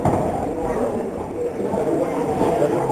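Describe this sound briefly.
Murmur of voices in a bar room.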